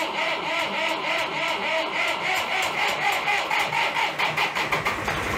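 Case 485 tractor's diesel engine running with an even, rhythmic beat, on its first start after the cylinder head was pulled and refitted.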